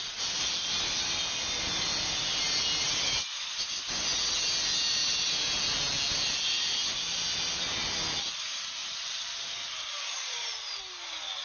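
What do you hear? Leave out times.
Angle grinder cutting into a steel refrigerant cylinder.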